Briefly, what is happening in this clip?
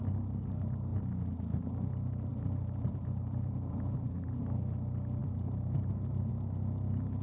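Jet ski engine running steadily at speed, a low even hum, with water rushing in the wake.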